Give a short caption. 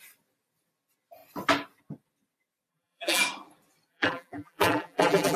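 Dishes and utensils being handled in a kitchen: a few separate knocks.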